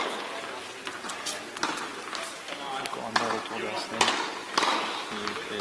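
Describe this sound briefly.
Indistinct voices of several people talking.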